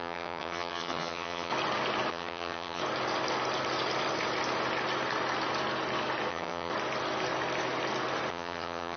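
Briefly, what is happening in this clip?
Flour-coated idli pieces sizzling in hot oil in a frying pan: a steady hiss with many small crackles as the pieces are dropped in and fry.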